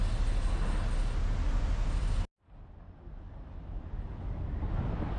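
Steady low rumble of a moving ferry, with wind noise on the microphone. About two and a half seconds in it cuts off abruptly, then fades back in quieter and slowly builds again.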